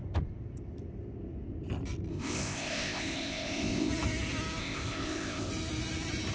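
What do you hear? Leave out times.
Hot Wheels Mega Car Wash toy playset: a few light plastic clicks as a toy car is set on the track.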